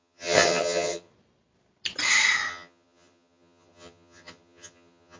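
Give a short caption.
Eating sounds.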